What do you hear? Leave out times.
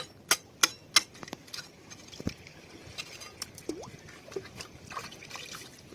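A steel koyta blade chopping at rock oysters stuck to a shore rock, to break the shells open.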